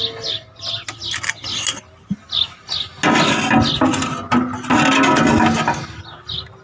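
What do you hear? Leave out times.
Small birds chirping, short high calls repeated again and again.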